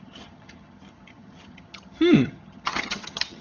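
A short falling vocal hum about two-thirds in, then the crinkling of a plastic snack pouch as it is picked up and tipped, a quick run of crackles over the last second.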